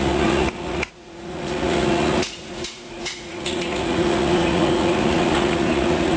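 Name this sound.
train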